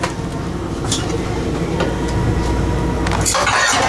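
A metal spoon clinks a few times against a ceramic bowl of chocolate milk. Near the end comes a loud rustle, about a second long, as a ladyfinger biscuit is handled for dipping.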